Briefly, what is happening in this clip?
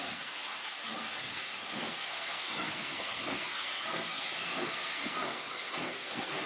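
Steam tank engine No. 30053, an M7 0-4-4T, letting off a steady loud hiss of steam.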